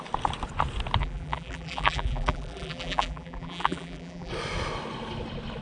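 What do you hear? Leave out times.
Irregular knocks, scuffs and rustles of a person moving over rock with gear, and low rumbling handling noise from a body-worn camera.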